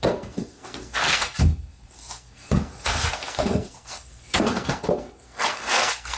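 Foam packing blocks rubbing and scraping against a cardboard box as they are pulled out and set down, with several dull thumps, the heaviest about one and a half seconds in.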